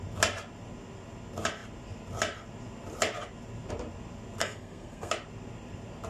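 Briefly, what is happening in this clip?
Kitchen knife chopping red onion on a cutting board.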